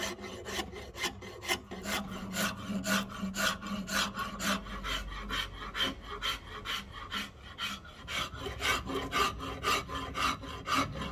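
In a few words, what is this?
wood rasp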